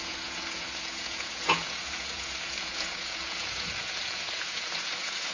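Fish, green peas and tomato curry sizzling in a frying pan, with a wooden spatula stirring through it. There is one sharp knock about one and a half seconds in.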